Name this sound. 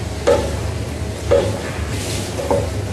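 cooking pot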